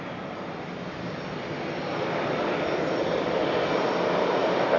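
Airliner engines running, a steady rushing noise that grows louder from about two seconds in as the aircraft draws nearer.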